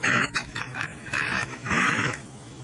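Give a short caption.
Paint marker nib scrubbing and tapping on textured watercolour paper in quick back-and-forth colouring strokes.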